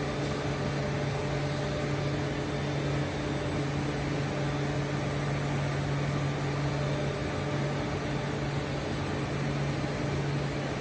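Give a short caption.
A 500 kg pastırma press running as its pressing plate slowly lowers onto stacked pastırma. It makes a steady mechanical hum with a low tone and a higher tone that do not change.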